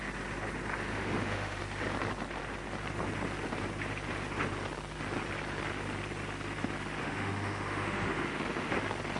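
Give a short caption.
Crackling, rumbling noise with a steady low hum throughout, the sound of a badly deteriorated Super 8 magnetic soundtrack.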